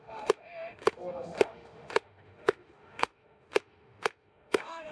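Spectators clapping in a steady rhythm, about two claps a second and quickening slightly, to spur a shot putter before his throw. Voices can be heard between the claps.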